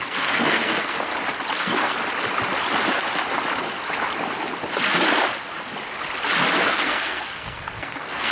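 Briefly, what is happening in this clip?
Small waves washing and lapping onto a lake shore.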